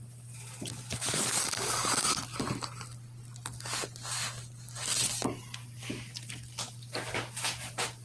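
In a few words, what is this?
aluminium foil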